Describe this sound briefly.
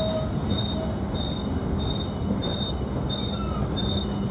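Freight train of covered hopper cars rolling slowly through a curve.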